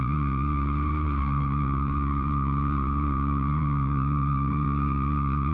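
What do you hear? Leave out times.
BMW E46 drifting in tight donuts, heard from inside the cabin: the engine is held at high revs under a steady tyre squeal.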